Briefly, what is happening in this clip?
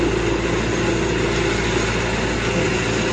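Land train's engine running steadily, a constant low drone with road noise and no changes in pace.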